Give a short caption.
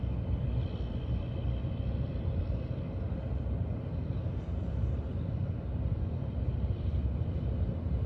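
Squid-fishing boats' engines running at speed, a steady low rumble with a faint hum over it.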